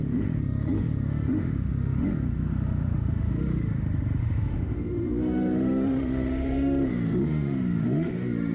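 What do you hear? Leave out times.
Dirt bike engine ridden hard on a motocross track, heard from on the bike.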